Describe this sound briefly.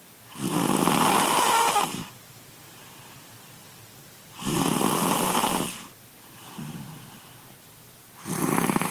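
A person snoring loudly.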